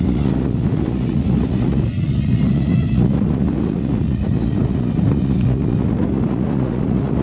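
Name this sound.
wind, drone motors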